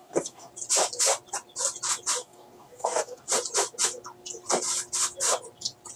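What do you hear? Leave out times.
Clothes being scrubbed by hand in a basin of water.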